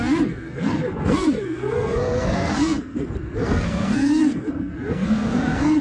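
iFlight Nazgul Evoque F5 five-inch FPV quadcopter's motors and propellers whining, the pitch swooping up and down every second or so with throttle changes, over low rushing wind noise.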